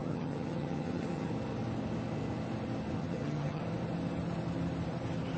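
Steady high-pitched trilling of insects, with a faint low hum underneath.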